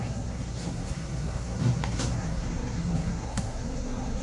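A steady low hum, with soft rustling and a few light knocks as a man climbs off a parked motorcycle; the clearest knock comes about two seconds in.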